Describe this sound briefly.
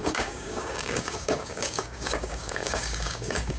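Packaging crinkling and rustling as a cake box is opened, with scattered sharp clicks and taps.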